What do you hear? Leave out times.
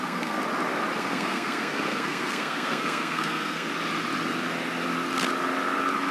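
Road traffic on a highway.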